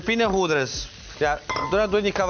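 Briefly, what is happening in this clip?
Food sizzling in a frying pan as it is stirred, with small clicks of the utensil against the pan. A man's voice speaks loudly over it in short stretches.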